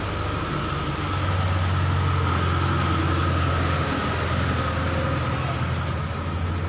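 Vehicle engine idling close by, a steady low rumble with a thin steady whine above it.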